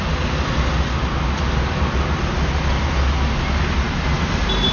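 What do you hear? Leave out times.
Street traffic rumble.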